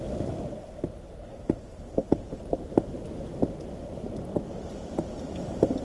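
Handling noise as a box of fresh-caught fish is packed into a cloth bag: irregular light knocks and clicks, about a dozen, over soft rustling.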